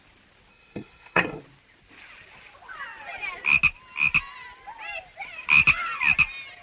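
Two sharp knocks about a second in, then animal calls from about three seconds on: quick, warbling calls that rise and fall in pitch, broken by sharp clicks, running on to the end.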